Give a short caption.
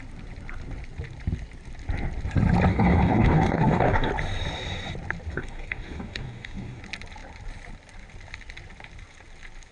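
Scuba diver breathing through a regulator underwater.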